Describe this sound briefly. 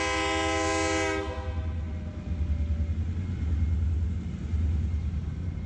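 Diesel locomotive air horn sounding five blasts of different lengths, short and long.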